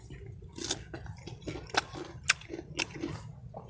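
A person chewing a bite of ripe peach close to the microphone: quiet, irregular crunches and wet mouth clicks, roughly one every half second.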